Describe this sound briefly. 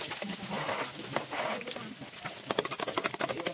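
Chopped onion and garlic dropped into hot oil in a steel wok, sizzling at once.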